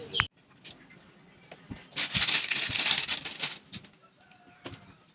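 Plastic snack wrapper crinkling in the hands for about a second and a half, with a few sharp clicks, as a wood stove is being lit. Faint hen clucking near the end.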